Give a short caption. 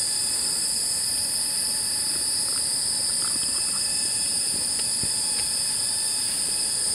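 Steady high-pitched drone of forest insects.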